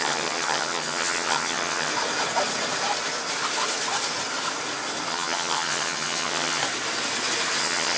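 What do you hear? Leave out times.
Tri-ang OO-gauge model trains running past on the layout track: a steady running noise from the coach wheels on the rails, with many small clicks.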